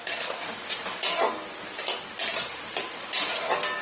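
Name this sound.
spatula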